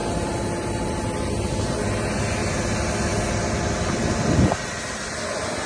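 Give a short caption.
Truck engine running steadily while liquid hisses out of the spray bar across the back of a road-spraying truck onto the road.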